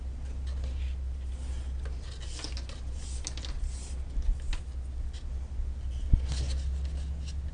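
Soft scratching and rubbing as leather lace and a metal awl are worked against a gourd's rim, with a few light clicks and one sharper tick about six seconds in, over a steady low hum.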